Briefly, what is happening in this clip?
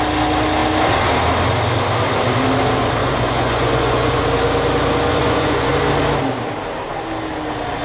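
Diesel engines of Chizu Express HOT3500-series railcars running at the station, a deep hum with an engine note that rises and falls as the throttle changes.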